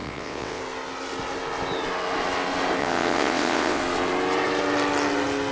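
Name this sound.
model aircraft engine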